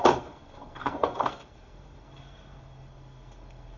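Objects being picked up and moved about on a workbench: a few short knocks and rustles within the first second and a half. After that comes only a faint steady low hum.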